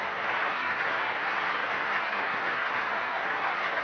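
Studio audience applauding steadily, a dense, even clatter of many hands clapping.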